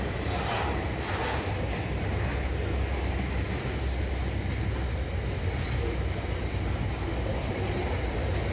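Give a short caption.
Container wagons of an intermodal freight train rolling past, a continuous deep rumble of steel wheels on rail.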